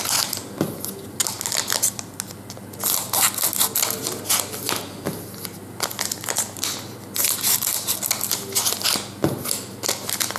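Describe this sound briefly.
Scissors snipping the sealed ends off foil trading-card packs one after another, the metallic foil wrappers crinkling as they are handled between cuts.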